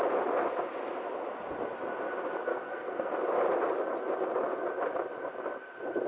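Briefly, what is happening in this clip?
Airbus A320 jet engines rumbling steadily as the airliner rolls out on the runway after touchdown, with gusty wind buffeting the microphone.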